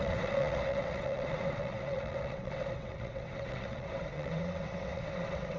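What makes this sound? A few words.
snowmobile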